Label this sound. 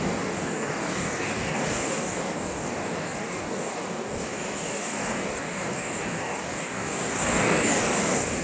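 ocean waves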